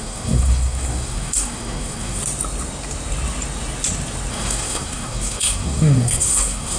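Close-miked chewing of a chewy yogurt-flavoured gummy candy: a handful of sharp, sticky mouth clicks at uneven intervals, with a short hum from the eater about five and a half seconds in.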